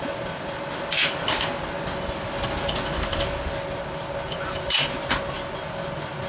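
Sharp metal clicks from the hand-worked handles and fittings of a crankshaft grinding machine: a pair about a second in, and a loud single click about four and a half seconds in followed by a lighter one. A faint steady hum runs underneath.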